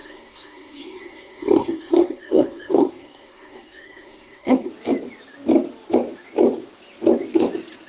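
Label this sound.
scissors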